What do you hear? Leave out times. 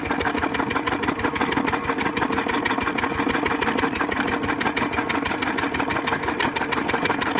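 Single-cylinder stationary diesel engine with twin flywheels running steadily with a rapid, even beat, its exhaust blowing into a large balloon.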